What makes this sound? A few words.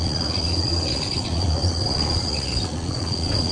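insect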